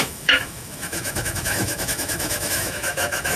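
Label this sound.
cloth rubbing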